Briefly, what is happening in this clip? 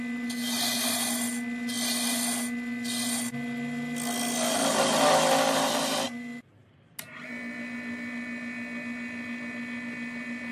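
Wood lathe running with a steady motor hum while a hand turning tool cuts the spinning wooden blank in on-and-off strokes.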